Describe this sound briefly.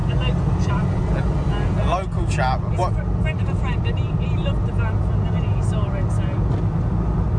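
Suzuki Carry kei truck's small engine pulling along the road, heard from inside the cab as a steady low drone mixed with road noise.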